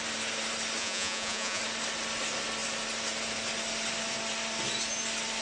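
Hydraulic cardboard baler's electric motor and pump running: a steady hum with one constant tone over even machine noise.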